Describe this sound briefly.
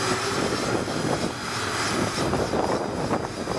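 Mi-8 helicopter's turbine engines starting up on the ground: a loud, steady jet-like whine and rush.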